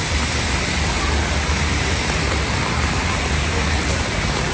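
Heavy rain falling on wet pavement and road, a steady hiss.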